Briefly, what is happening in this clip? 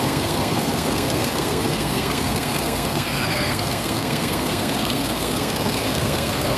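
Heavy downpour pelting a concrete yard, a steady, even hiss of rain.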